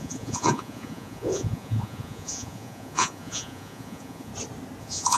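Two sharp computer mouse clicks, about 0.7 s and 3 s in, with a few fainter ticks between them, over near silence.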